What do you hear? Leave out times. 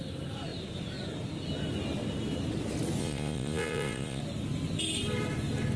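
Road traffic: a steady low rumble of passing vehicles.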